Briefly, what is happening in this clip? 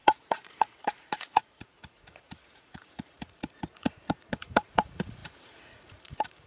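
Wooden pestle pounding salt, garlic and chili in a wooden mortar: a rapid, steady run of knocks.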